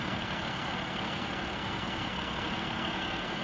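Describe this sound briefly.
MaxxForce 10 diesel engine of an International 7500 truck running at raised revs.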